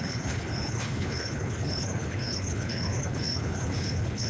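Insect chirping in a steady rhythm, about two short high chirps a second, over a low rumble.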